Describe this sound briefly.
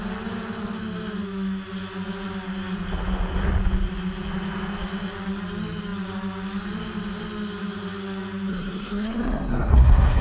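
Six Propdrive 28-30S 900KV brushless motors spinning 10x5 Graupner E-Props on a DJI F550 hexacopter in flight, heard from the onboard camera.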